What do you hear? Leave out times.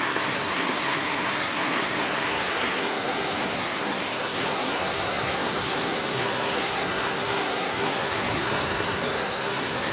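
Fast-flowing river rushing through rapids: a steady wash of turbulent water.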